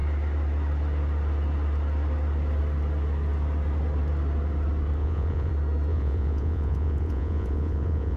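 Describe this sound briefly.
A deep rumbling drone from the arena sound system under crowd cheering and shouting.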